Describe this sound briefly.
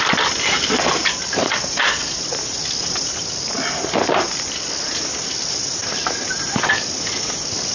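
Steady high-pitched buzz of insects, with scattered knocks and crunches at irregular intervals.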